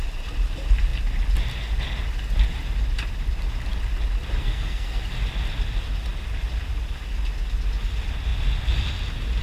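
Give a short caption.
Wind buffeting the microphone aboard a small sailboat, a steady low rumble, with scattered light clicks and rustles as the mainsail is gathered and bundled at the mast.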